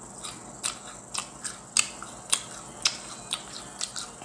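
A person chewing a fried flour pancake close to the microphone: a string of small sharp mouth clicks and smacks, roughly two a second.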